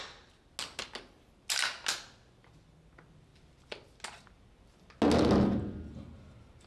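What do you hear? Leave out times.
APFG MPX gas blowback airsoft rifle firing single shots at an irregular, slow pace, each a sharp crack with the bolt cycling.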